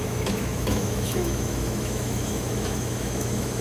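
Steady hum of kitchen ventilation, with a couple of light clicks of cookware about half a second and a second in.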